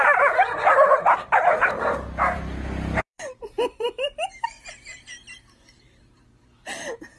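A dog barking and yelping in rapid, high, wavering bursts, alarmed by a toy tiger held over it. About three seconds in it cuts off abruptly, and softer, quicker high-pitched laughter-like sounds follow.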